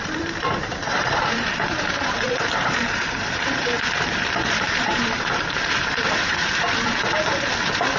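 Green beans and cheesy breadcrumbs sizzling in a non-stick skillet as they are stirred and turned with a slotted spatula, with frequent scrapes and taps of the spatula on the pan. The sharpest knock comes about two seconds in.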